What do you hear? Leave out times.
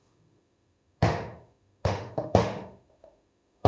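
Rubber basketball bouncing hard on a concrete floor and striking the walls of a narrow alley: about seven irregular bangs, each with a short ringing tail.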